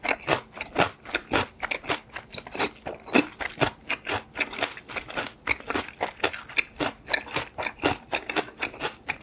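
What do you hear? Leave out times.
A person chewing a mouthful of food close to the microphone.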